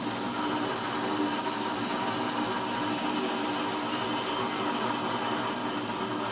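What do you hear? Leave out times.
Used-oil burner stove running with a blue flame: a steady whirring rush of forced air and burning flame, with a constant hum under it.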